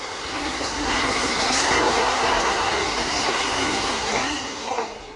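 Kintetsu Nara Line train passing over a level crossing: its wheel and running noise swells over about a second, stays loud for about three seconds and fades away shortly before the end.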